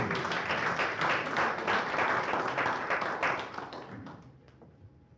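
Congregation applauding, many hands clapping together, dying away about three and a half to four and a half seconds in.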